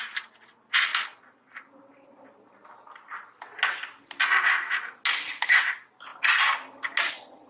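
Metal crocodile clips on test leads clicking and clinking as they are handled against each other and the tabletop, in a string of short, uneven bursts, most of them in the second half.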